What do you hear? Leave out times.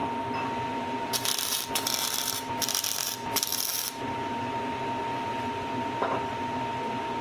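Arc welder laying short tack welds on a steel collar and shaft.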